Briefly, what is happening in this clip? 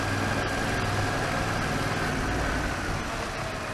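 Yamaha Tracer 7 motorcycle's parallel-twin engine running steadily while the bike is ridden, with a low, even engine hum.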